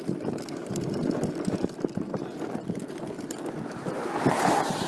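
Wind buffeting the microphone and road rumble from a vehicle moving along a wet road, with scattered light knocks and a swell of hiss about four and a half seconds in.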